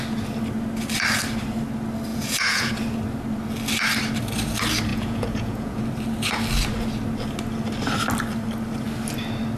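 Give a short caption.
Kitchen knife slicing a peach into wedges on a wooden cutting board.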